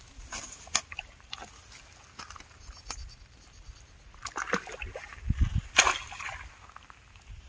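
Shallow water sloshing and splashing as a person wades in and lowers a nylon mesh fish net into it, with scattered light rustles and clicks. The loudest splash, with a low thud, comes about five and a half seconds in.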